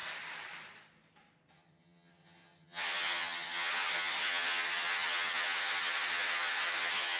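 Corded electric drill boring holes into a wall for wall plugs. It runs in two spells: a short one fading out about a second in, then a longer, steadier one from about halfway, with a high whine that drops as it slows near the end.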